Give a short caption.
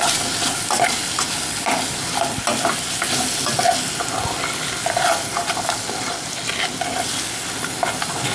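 Chopped onion, tomato, bell pepper and garlic sizzling in oil in a metal pot while a metal spoon stirs them.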